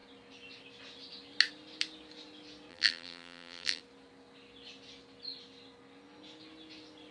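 Four sharp clicks, two close together about one and a half seconds in and two more about a second apart, from a metal novelty lighter being worked in the hand. Faint, quick bird chirping goes on throughout, over a steady low hum.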